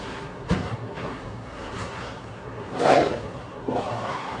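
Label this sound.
golf club swing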